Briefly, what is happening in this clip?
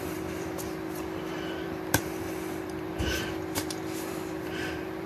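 A steady low hum, broken by a few sharp slaps and taps of hands striking together while signing.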